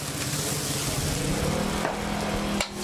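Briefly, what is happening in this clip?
Fried rice being stir-fried in a wok: steady sizzling over high heat, with a metal spatula scraping and clanking irregularly against the pan.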